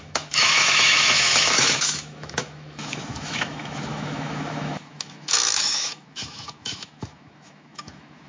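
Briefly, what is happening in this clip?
Cordless impact wrench hammering the centre screw of a gear puller to draw the flywheel pulley off an air compressor's crankshaft.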